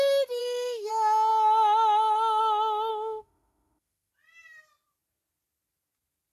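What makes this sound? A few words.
cat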